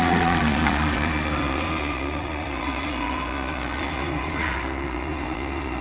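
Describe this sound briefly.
Bobcat skid-steer loader's engine running steadily while it pushes split firewood with its grapple bucket, swelling a little in loudness a few times under load, with a few knocks and clatters of the logs being shoved.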